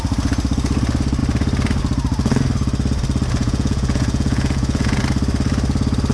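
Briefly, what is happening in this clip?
ATV engine running close by while riding a wooded trail, steady throughout.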